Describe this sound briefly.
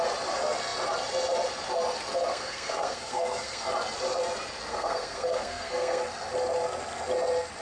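Sampled steam-engine sound from a Quantum Titan model-railroad sound decoder, played through small onboard speakers.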